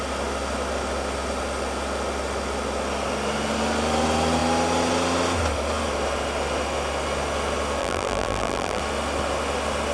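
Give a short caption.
Triumph Explorer three-cylinder motorcycle engine running steadily under way, over wind and road noise.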